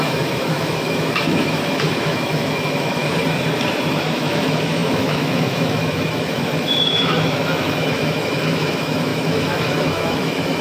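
Steady rushing of gas burners under large aluminium pots of milk, with a few light clinks of a long metal ladle against a pot as the milk is stirred.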